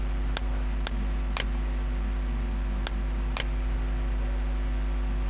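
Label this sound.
computer mouse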